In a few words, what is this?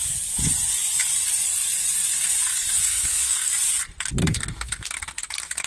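spray can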